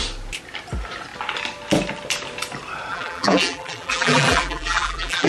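People eating fiery-hot instant noodles: slurping and chewing with hissing breaths drawn through the mouth against the chili heat. About three sharp knocks of tableware ring out along the way, the last the loudest.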